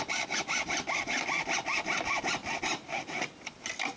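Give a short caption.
Hacksaw blade cutting through grey PVC pipe in rapid, steady back-and-forth strokes, with a couple of short pauses.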